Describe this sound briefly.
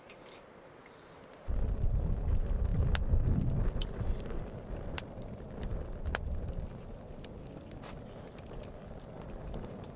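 Wood fire crackling in a metal fire bowl, with scattered sharp pops.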